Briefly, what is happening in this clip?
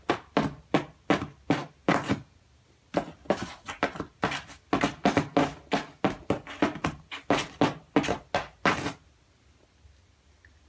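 Cat's claws scratching at a paper sticker on a cardboard box.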